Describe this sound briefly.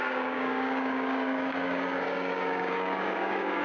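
RC model airplane flying past overhead, its motor and propeller droning steadily.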